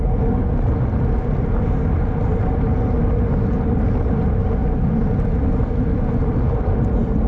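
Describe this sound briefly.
Wind rushing over the microphone of a camera on a racing bicycle at speed, loud and unbroken, with a steady hum running underneath.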